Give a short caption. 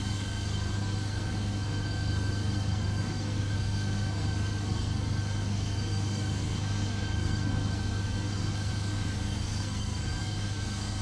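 Steady engine drone: a strong low hum with a constant high whine over it, unchanging throughout.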